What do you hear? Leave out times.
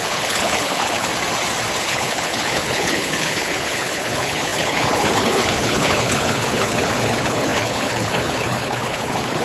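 Model steam locomotives and their cars running on three-rail metal toy train track: a steady mechanical noise of wheels on the track and the locomotives' motors.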